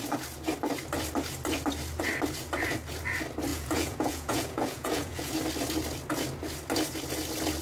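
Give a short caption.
A wooden spatula stirs and scrapes dry red chillies around a dry aluminium kadai, a quick run of scraping strokes with light knocks.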